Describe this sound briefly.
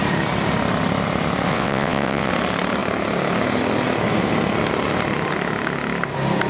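Small engines of quarter midget race cars buzzing steadily as the cars lap a dirt oval.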